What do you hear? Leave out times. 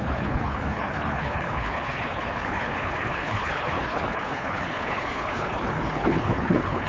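Steady rolling rumble of a vintage tram approaching along street track, mixed with road traffic noise and wind on the microphone.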